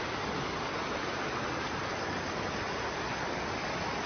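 Shallow, rocky river running steadily over stones: an even, unbroken rush of water.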